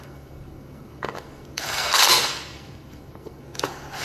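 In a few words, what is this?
impact driver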